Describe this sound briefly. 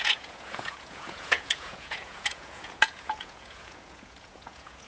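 Wooden parts of a buck saw knocking and clicking together as its frame is fitted and assembled by hand.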